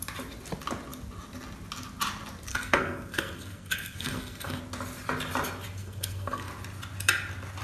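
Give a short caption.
Foam-board puzzle pieces being handled, pressed and slotted into a paper-foam model house: faint scattered taps, clicks and scraping rustles, over a low steady hum.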